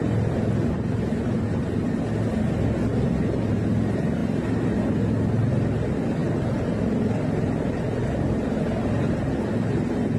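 Helicopter hovering low overhead, its rotor beating steadily over the loud, continuous rush of muddy floodwater.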